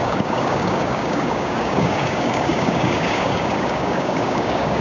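River water lapping and splashing at the bank: a steady, irregular rush of small waves.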